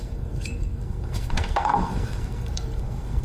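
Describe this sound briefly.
Metal hand tools clinking: sockets, an extension and a ratchet being picked up, fitted and set down, with scattered sharp clicks and short ringing pings, over a steady low hum.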